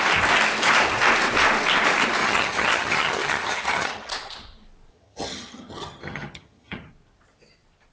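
Audience applauding, dense clapping that fades out about halfway through, followed by a few soft knocks and rustles.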